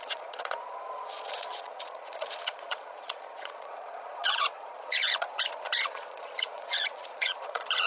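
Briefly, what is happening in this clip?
Hand wrench working on bolts: irregular bursts of quick metallic clicks and light scrapes, bunched in two stretches, over a faint steady hum.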